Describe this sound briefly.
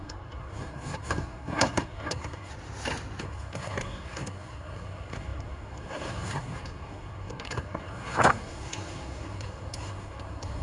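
Scattered metallic clinks and knocks of hand tools working in a car's engine bay.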